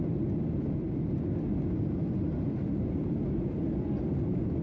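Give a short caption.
Steady cabin noise inside a Boeing 737-800 in flight: the CFM56-7B engines' low roar mixed with the rush of airflow, unchanging throughout.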